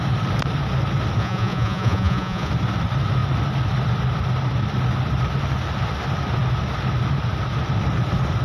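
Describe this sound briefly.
Steady drone inside a moving car's cabin on a rain-flooded road: low engine hum under an even hiss of tyres and rain, with a thin steady whine over it.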